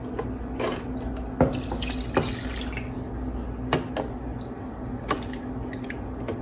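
Milk poured from a plastic jug into a plastic measuring cup and tipped into a saucepan, quiet trickling with scattered light taps and clicks of the cup and jug. A faint steady hum underneath.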